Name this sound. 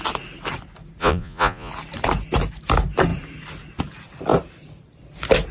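slime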